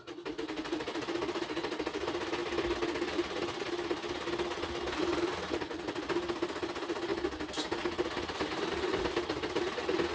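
Embroidery machine stitching at a fast, even rate, a rapid rattling hum. It drops out for a moment at the start and picks up again within about a second.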